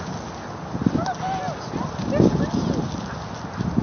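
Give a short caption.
Small dog giving short, high, rising-and-falling yips and whines again and again while playing, with bursts of low scuffling noise in between.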